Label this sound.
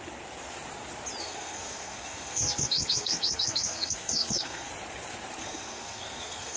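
white-eye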